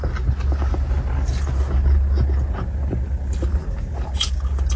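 A person chewing a mouthful of food close to the microphone, with small wet clicks and smacks, over a steady low hum. One sharper click comes about four seconds in.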